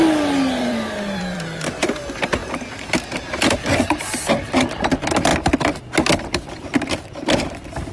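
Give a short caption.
Kenmore Intuition upright vacuum running with a steady whine.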